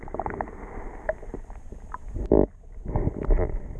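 Water sloshing and gurgling, muffled and dull, heard through an action-camera housing held underwater while hands release an Arctic char in a river. Irregular splashy bursts, the strongest about two and a half seconds in.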